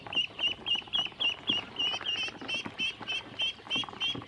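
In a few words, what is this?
duckling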